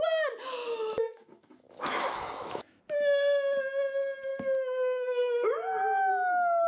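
A hard blowing breath for about a second, the wolf's huff-and-puff blowing the house down, then one long held vocal cry that slides up in pitch near the end, and then two knocks on a wooden door.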